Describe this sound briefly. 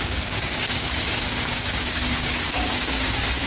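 Small hail falling steadily on the ground, wooden garden boards and plants: a dense, even hiss of tiny ticks.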